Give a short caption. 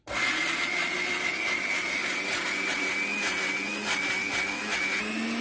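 Electric mixer grinder with a stainless steel jar grinding drained chickpeas.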